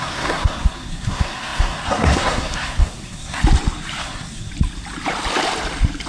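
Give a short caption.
Swimming-pool water sloshing and splashing at a camera held at the surface.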